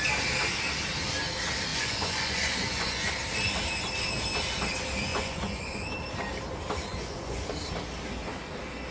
Soundscapes > Urban
Berlin - escalator squeek
I recorded this while visiting Berlin in 2022 on a Zoom field recorder. This is the sound of an escalator at one of the metro stations.